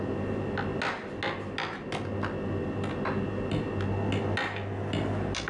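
A metal fork clicking and tapping against a small glass jar and a tray as anchovy fillets are picked out: about a dozen sharp, irregular taps.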